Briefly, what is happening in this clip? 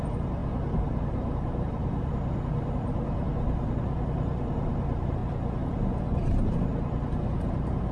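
Semi truck driving on the road: steady engine and road rumble.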